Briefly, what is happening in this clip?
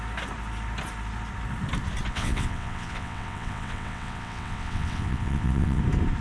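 Diesel engine of a Caterpillar backhoe loader running steadily while its bucket digs into an earth bank.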